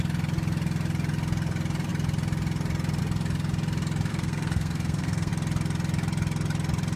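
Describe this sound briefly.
Motor of a small wooden boat running steadily under way, a constant low hum.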